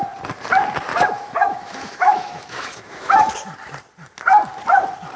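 Coon hunting dog barking treed: short, repeated barks, about one or two a second, at a raccoon it has chased up a tree.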